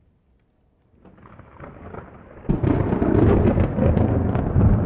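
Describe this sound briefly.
Thunder.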